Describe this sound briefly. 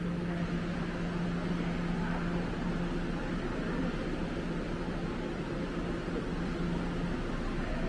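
New York City Subway R211A train standing at the platform with its doors open, giving a steady low hum over a constant rushing noise that grows slightly louder.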